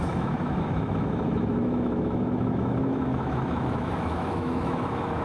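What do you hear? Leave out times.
Fire engine's diesel engine running as it pulls out.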